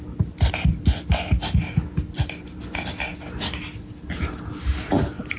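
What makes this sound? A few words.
dog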